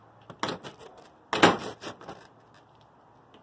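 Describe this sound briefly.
Sharp plastic and metal clicks from a combination lock box and a gate latch being handled on a vinyl fence gate.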